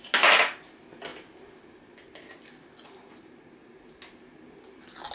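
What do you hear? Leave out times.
A metal spoon clinking, knocking and scraping against a mixing bowl and a mayonnaise jar as mayonnaise is scooped out, in irregular strokes with a few sharper knocks, over a faint steady hum.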